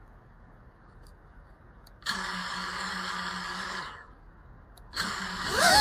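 Cinewhoop FPV drone's electric motors and propellers spinning at idle for about two seconds, then stopping. They start again and, about five and a half seconds in, are throttled up into a loud whine that rises in pitch and then holds steady, as the drone takes off.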